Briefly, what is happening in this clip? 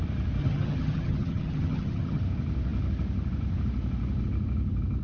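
Can-Am Outlander ATV engine running steadily.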